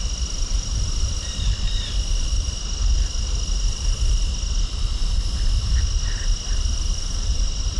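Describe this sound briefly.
A steady chorus of insects: several high-pitched trills hold on together without a break, over a faint low rumble.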